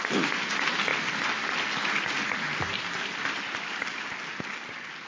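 An audience applauding, a dense patter of many hands clapping that gradually dies away and fades out near the end.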